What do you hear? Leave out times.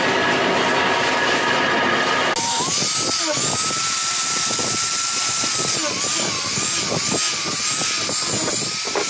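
Band saw running and cutting through a block of hardwood: a steady motor hum with the rasp of the blade.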